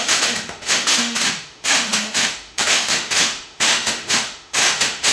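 Several folding paper hand clappers being shaken hard in a shared rhythm: a quick flurry of sharp clacks about once a second.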